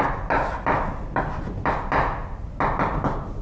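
Chalk writing on a chalkboard: an irregular series of sharp taps and short scratching strokes, about two or three a second.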